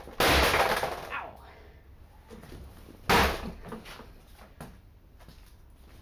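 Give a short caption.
Hammer blows and stomps on a broken LCD monitor's glass panel lying on a brick floor: sharp impacts with the glass cracking and crunching.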